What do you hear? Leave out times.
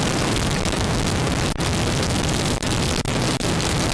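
Yamaha R3's 321 cc parallel-twin engine running steadily at highway speed, mixed with heavy wind rushing over the microphone. The sound is loud and even, without a break.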